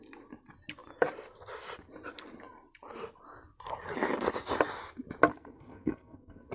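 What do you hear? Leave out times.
Close-miked eating: chewing and crunching mouthfuls of rice with dal curry, fried chayote and dry fish, with short clicks of a steel spoon against a wooden plate. A few louder chewing bursts stand out.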